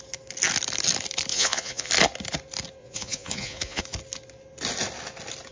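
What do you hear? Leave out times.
Foil wrapper of a Topps Chrome baseball card pack being torn open and crinkled by hand.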